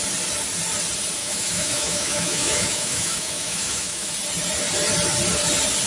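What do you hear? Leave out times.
Compressed-air spray gun hissing steadily as it sprays clear coat onto a car door, over a steady hum.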